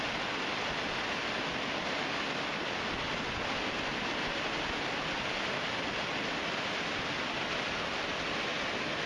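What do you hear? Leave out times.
A desert creek in flash flood: fast, muddy floodwater rushing and churning down a sandstone wash, a steady, unbroken rush of water.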